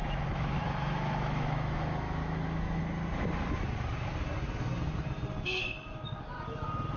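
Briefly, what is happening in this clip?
Small motorcycle engine running steadily while riding at low speed, heard from the bike itself along with road noise.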